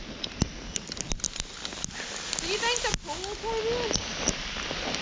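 Sleet pellets falling, making sharp, irregular ticks several times a second. About two and a half seconds in, a faint high voice calls briefly.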